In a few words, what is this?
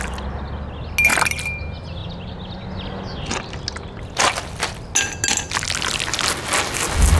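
hand mixer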